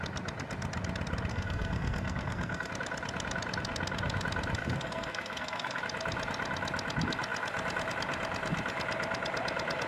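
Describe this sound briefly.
Single-cylinder Kubota diesel engine of a two-wheel walking tractor running steadily under load, with a rapid knocking beat, as it hauls a trailer through deep mud.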